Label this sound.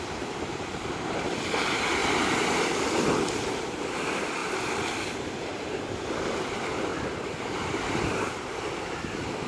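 ocean waves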